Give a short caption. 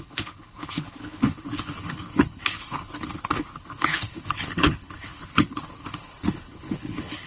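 Hard plastic clicks and knocks as the plastic side cover of a VW Golf Mk4 armrest bracket is worked and pressed into place, the cover going in stiffly.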